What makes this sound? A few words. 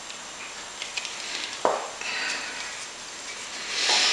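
spray can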